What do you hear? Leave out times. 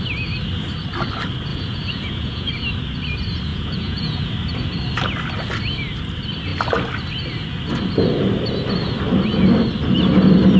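A steady, high-pitched chorus of calling animals with rapid repeated chirps, over scattered faint clicks and knocks.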